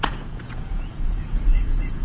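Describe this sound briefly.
Wind rumbling on the microphone.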